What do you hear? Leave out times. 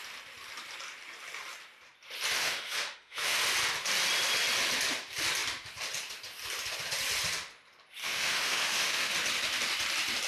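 A shuffler combat robot's cam-driven walking mechanism running, its gears whirring and its UHMW plastic feet scraping and clattering on a concrete floor.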